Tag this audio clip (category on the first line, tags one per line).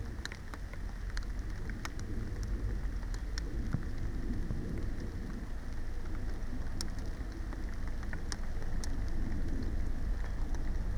Soundscapes > Nature
phenological-recording
nature
soundscape
raspberry-pi
natural-soundscape
meadow
field-recording
alice-holt-forest